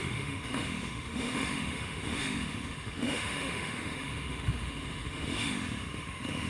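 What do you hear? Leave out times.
Several motocross dirt bikes running on the starting line, engines idling with throttles blipped now and then, plus occasional knocks and rattles close to the helmet-mounted microphone.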